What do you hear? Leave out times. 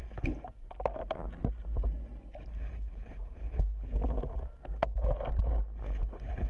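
Muffled underwater scraping and knocking of a gloved hand digging in sand and shell on the bottom, over a steady low rumble of water against the camera housing.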